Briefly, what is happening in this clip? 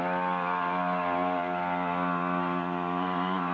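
Small dirt bike's engine running at high revs.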